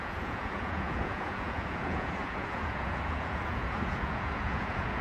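Steady outdoor city background noise: an even hiss with a low rumble underneath, like distant traffic, with no distinct events.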